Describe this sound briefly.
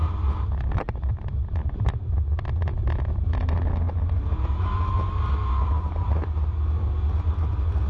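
Audi A4 2.0 quattro Super Touring race car's engine driven hard, heard inside the stripped, roll-caged cabin, with a heavy low rumble and an engine note that rises and falls with the throttle and gear changes. Many sharp clicks and knocks run through it.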